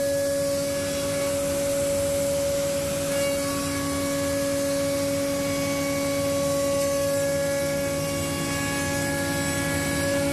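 STYLECNC CNC router's spindle running at high speed with a steady whine over a rushing noise as it machines tenons on wooden window rails.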